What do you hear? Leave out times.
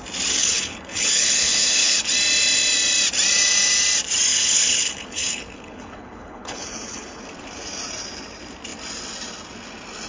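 Hobby servos driving a pan-tilt mount, the tilt axis on a geared servo: a run of short, high-pitched motor whines that start and stop abruptly as the mount moves, several rising in pitch as they start.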